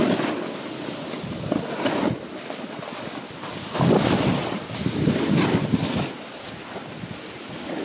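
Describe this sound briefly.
Snowboard sliding over the snow.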